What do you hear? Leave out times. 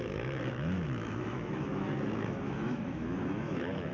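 Motocross dirt bike engines revving hard, their pitch rising and falling constantly as several bikes race over the jumps.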